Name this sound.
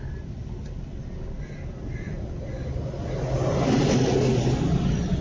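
car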